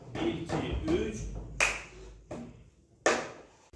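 A slow rhythm of hand claps and taps on a wooden school desk, about six sharp strokes with gaps between them, the one near the end the loudest: the first step of a cup-rhythm pattern, counted 1-2, 1-2-3.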